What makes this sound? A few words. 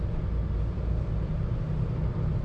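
truck engine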